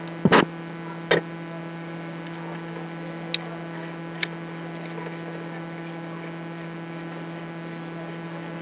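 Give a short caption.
Steady low mains hum, broken by about ten short sharp clicks and taps of a screwdriver and small metal parts being handled while a graphics card and its heatsink bracket are refitted.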